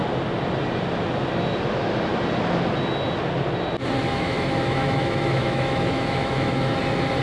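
Steady mechanical drone of a car ferry's machinery as it gets under way, with a few faint steady whining tones over it. The pitch and colour of the drone change abruptly about three and a half seconds in.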